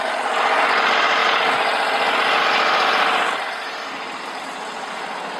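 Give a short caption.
Gasoline engine of a Norwood HD36 portable bandsaw mill running steadily under load as the band blade saws through an elm log.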